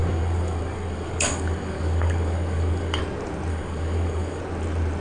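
A spoon stirring chicken curry gravy in a pot, wet and squelching, with a few clinks against the pot; the loudest clink comes about one and a half seconds in. A steady low hum runs underneath.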